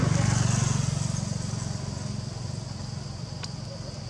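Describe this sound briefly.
A motor vehicle passing by.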